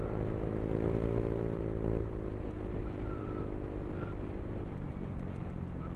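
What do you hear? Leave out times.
Yamaha Mio i 125 scooter's single-cylinder engine running while riding, its revs rising and falling several times as the throttle opens and eases.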